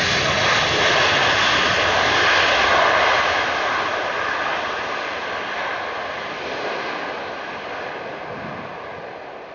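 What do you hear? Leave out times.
Airbus A330-300's twin GE CF6 turbofan engines on the landing roll after touchdown.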